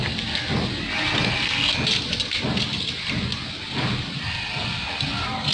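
Fish being cut on a bonti, a curved blade fixed upright on a stand: irregular clicks, knocks and scrapes as the fish is drawn against the blade. Sharper clicks come around two seconds in and again near the end.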